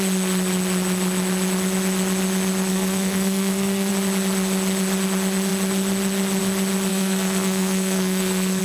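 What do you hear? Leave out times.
QAV 500 quadcopter's electric motors and propellers humming steadily in flight, heard up close from the camera on board, with a thin high whine above the hum.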